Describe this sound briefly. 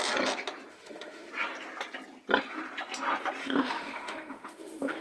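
Pigs grunting and snuffling up close in irregular bouts, with several louder grunts scattered through.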